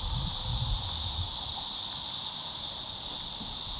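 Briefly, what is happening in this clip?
Steady high chorus of insects.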